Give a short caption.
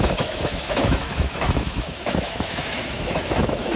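Rehman Baba Express passenger train running at speed, its wheels clattering over the rail joints without a break against a steady rush of noise, heard from a carriage window.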